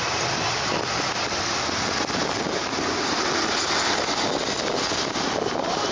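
Cessna Citation Sovereign's twin Pratt & Whitney PW306C turbofans heard from the ground as the jet climbs away after takeoff, a steady rushing jet roar.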